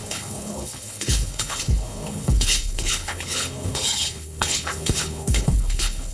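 A metal ladle scrapes and knocks against a metal wok in repeated, irregular strokes about every half second. Chopped onion, garlic and ginger sizzle lightly in a little oil as they are sautéed.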